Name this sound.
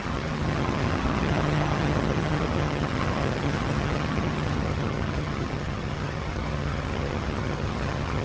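ocean waves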